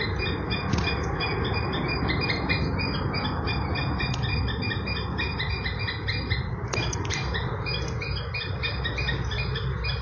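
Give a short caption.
A squirrel chirping: a rapid, evenly repeated string of short high-pitched calls that keeps going. A low rumble sits underneath, and there are a few sharp clicks.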